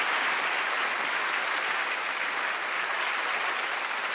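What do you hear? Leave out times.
Large audience applauding.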